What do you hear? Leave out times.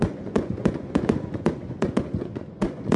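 Aerial fireworks bursting overhead.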